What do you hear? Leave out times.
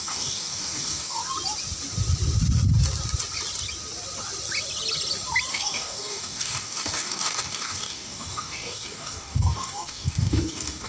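Outdoor ambience: scattered bird chirps over a steady high hiss, with light rustling and crackling and a few low thumps.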